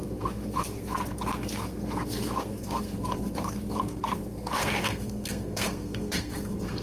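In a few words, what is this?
strainer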